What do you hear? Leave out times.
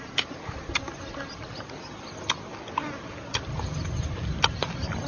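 Charred skin and meat of a whole roasted goat being torn apart by hand and chewed: scattered sharp crackles and smacks over a low rumble.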